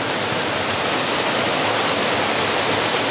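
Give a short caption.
Aira Force waterfall: water plunging into a rocky gorge and churning below, a steady rushing hiss.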